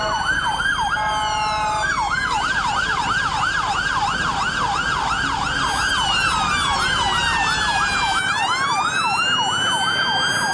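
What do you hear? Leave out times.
Several police sirens sounding at once from a passing police motorcycle escort, slow rising-and-falling wails overlapping a fast yelp.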